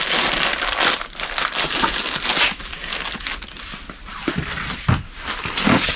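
Crinkling and rustling of a plastic parts bag full of new bolts being opened and handled, with small clicks and clinks among the rustle.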